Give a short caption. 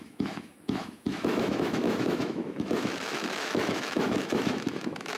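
Funke Chrys-Rain Blue 100-shot, 30 mm fireworks cake firing.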